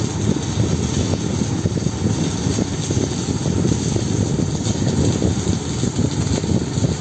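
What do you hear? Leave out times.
Stick (manual arc) welding: the coated electrode's arc crackles and sizzles steadily as weld metal is laid on a damaged hydraulic cylinder part.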